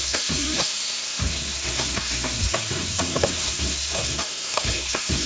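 Shrimp, broccoli and mushrooms sizzling in oil in a frying pan on a portable gas burner, with a steady hiss. A plastic slotted spatula stirs them, clicking and scraping against the pan many times.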